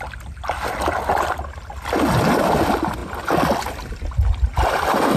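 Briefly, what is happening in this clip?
Muddy shallow water sloshing and splashing in irregular bursts as a person crawls through it on hands and knees, groping in the mud for fish.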